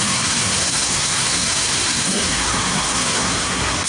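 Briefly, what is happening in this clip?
A steady low hum and murmur.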